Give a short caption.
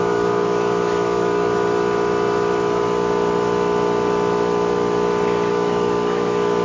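A steady hum of several held tones that never changes, with a few faint clicks as a pry tool and pliers work at the phone screen's frame on the hot plate.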